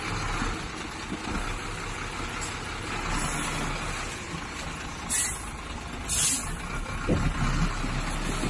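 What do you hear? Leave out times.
Heavy dump truck's diesel engine running steadily as the truck creeps over gravel.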